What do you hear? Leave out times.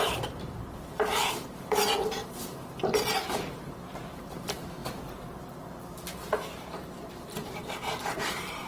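Chef's knife slicing raw liver on a wooden cutting board.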